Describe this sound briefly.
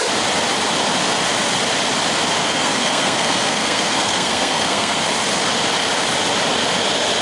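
Su-57 fighter's jet engines running on the ground at low power: a steady rushing noise with a high whine on top.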